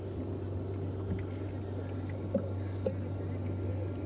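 Motorboat engine running at a steady speed, a constant low hum, with a few light clicks over it.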